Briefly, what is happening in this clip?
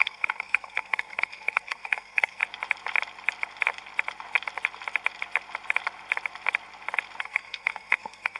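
Underwater crackling.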